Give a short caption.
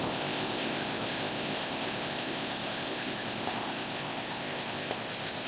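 Muddy floodwater rushing fast over a road, a loud, steady sound of flowing water.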